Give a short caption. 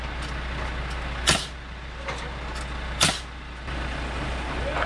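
A lift's diesel engine idling steadily.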